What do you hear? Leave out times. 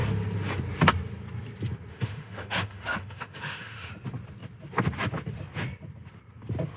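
A fleece-covered plywood platform being lowered onto a folded car seat and shifted into place: scattered knocks and clicks of wood against the seat and car trim, with rubbing and scraping between them.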